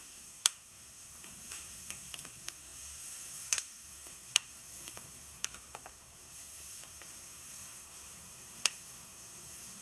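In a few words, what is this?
tea packet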